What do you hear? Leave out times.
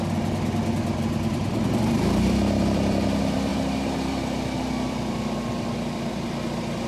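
Predator 9500 inverter generator being electric-started.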